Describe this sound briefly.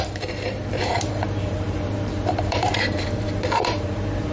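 Metal spoon stirring a thick blended seasoning paste in a glass food-processor bowl: a few scattered light clinks and scrapes of the spoon against the glass.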